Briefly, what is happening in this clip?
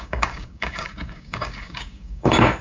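Hand tools working on a Stihl MS 200T chainsaw's side cover: a run of small metal clicks and knocks.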